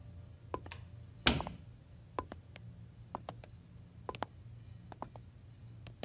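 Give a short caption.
Hard-soled shoes clicking on a tiled floor as people walk.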